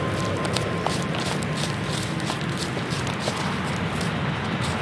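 Footsteps walking through dry fallen leaves: a steady run of small crunches and rustles.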